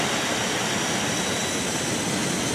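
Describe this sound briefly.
C-17 Globemaster III jet engines running: a loud, steady rush with a faint high whine that drifts slowly up and down in pitch.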